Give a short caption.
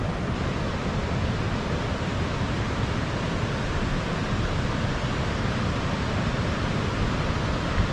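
Waterfall: a steady rush of falling water.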